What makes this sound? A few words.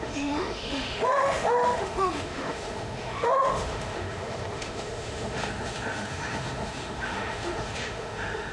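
dog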